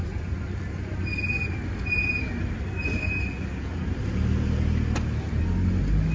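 Road traffic passing close by: a steady rumble of vehicles, with an engine growing louder from about four seconds in as a vehicle approaches.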